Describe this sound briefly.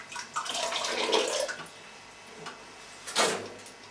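Water being ladled from a wooden sauna bucket and splashing.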